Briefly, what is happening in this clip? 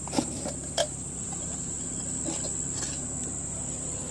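A steady high-pitched chorus of insects, with a few sharp metal clinks and knocks as the camp oven's lid and veggie ring are lifted off and set down.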